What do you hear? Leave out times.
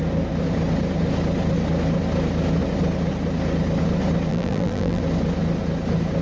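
Mercedes-Benz O405GN articulated city bus's diesel engine running steadily.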